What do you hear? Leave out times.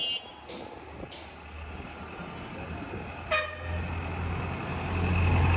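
Street traffic.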